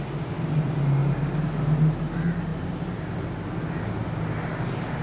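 Road traffic noise with a car engine running, a low steady hum that swells slightly in the first couple of seconds.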